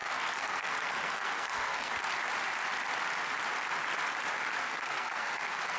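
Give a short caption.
Large audience in a big hall applauding.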